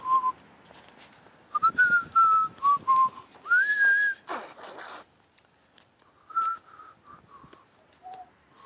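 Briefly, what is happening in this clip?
A person whistling a tune in short phrases, the notes sliding up and down.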